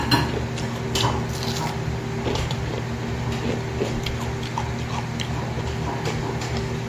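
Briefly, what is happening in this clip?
Soft sounds of eating fried chicken and rice by hand.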